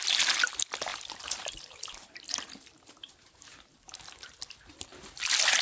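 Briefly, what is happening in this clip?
Wet raw meat being handled and tossed in a metal bowl, with squelching and splashing, and a knife slicing meat on a wooden board. A few short spoken words are heard now and then.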